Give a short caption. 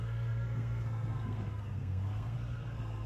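Engine of an off-road 4x4 rig working hard as it pushes through deep snow.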